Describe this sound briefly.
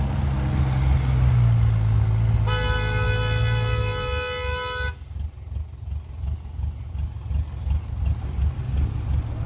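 Loaded Hyundai dump truck's diesel engine running under load with a low, pulsing drone.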